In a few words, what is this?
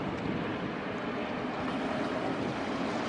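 jet airliner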